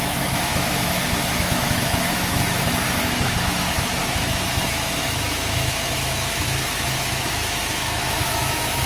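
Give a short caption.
Large band sawmill driven by a lorry engine, running steadily as a teak plank is fed past the blade. It gives a constant engine drone with no breaks or changes.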